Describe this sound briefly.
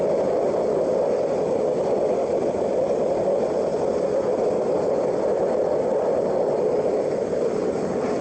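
Propane burners firing into a small melting furnace, a steady rushing roar, as a graphite crucible of silver heats up to melt.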